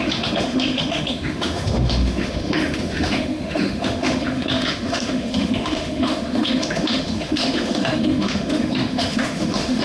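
Thick tomato and red pepper paste boiling in a large aluminium pot, bubbles bursting at the surface with irregular soft pops.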